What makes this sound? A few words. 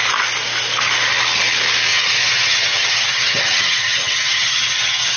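hiss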